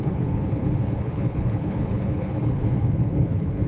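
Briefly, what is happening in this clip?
Steady road and engine noise inside a moving car's cabin: a low engine hum under the rush of tyres on a wet, snowy highway, climbing a steep grade.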